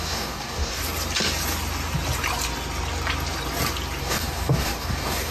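Thick tomato and pepper stew base frying and bubbling quietly in an aluminium pot as a wooden spoon stirs it, with a few sharp pops or clicks, one about one and a half seconds in and two near the end.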